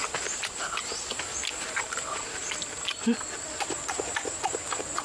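Insects droning with one steady high tone, with scattered sharp clicks and rustles throughout and a short voice sound about three seconds in.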